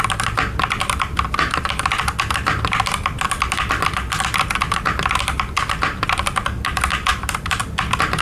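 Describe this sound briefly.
Continuous two-handed typing on an Ajazz K870T Pro mechanical keyboard with Ajazz AS 101 Red linear switches.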